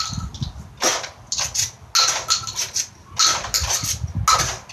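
Pump-action Nerf blaster being pumped and fired over and over, giving sharp plastic clacks about once a second. Ejected shotgun shells clatter onto concrete.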